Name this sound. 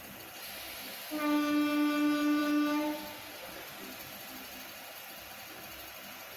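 train horn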